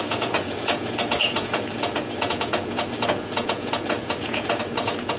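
Pot of broth and vegetables boiling, its bubbles popping in quick, irregular clicks as a ladle stirs through it. One brighter tap with a short ring about one and a half seconds in.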